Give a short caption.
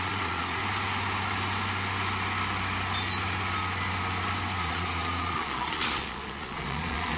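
Heavy diesel earthmoving machinery at work. The engine runs loudly under varying load, and its note drops and picks up again several times.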